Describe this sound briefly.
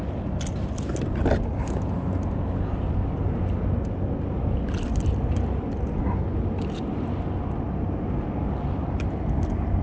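Wind buffeting the microphone as a steady low rumble over open water, with a few light clicks and knocks.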